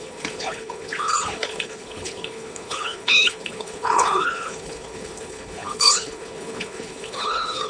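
Young kittens mewing: about five short, high mews, spaced a second or two apart, over a faint steady hum.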